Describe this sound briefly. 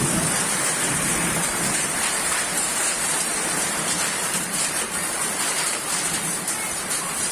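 Heavy rain pouring steadily onto waterlogged ground, a dense unbroken hiss.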